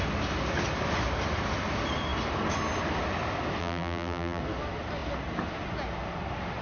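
Steady low rumble and hiss of a steam train standing at a station platform, with voices of people on the platform mixed in.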